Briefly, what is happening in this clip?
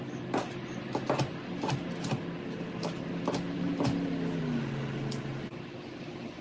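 Chef's knife cutting broiled chicken thighs on a plastic cutting board: scattered sharp knocks as the blade meets the board.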